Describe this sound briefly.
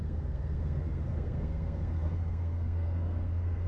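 Yamaha FJR1300's inline-four engine running under way over a steady rush of wind noise.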